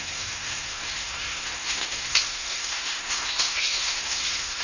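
Meat sizzling on an electric grill plate, a steady hiss with a few faint clicks as metal tongs turn the pieces.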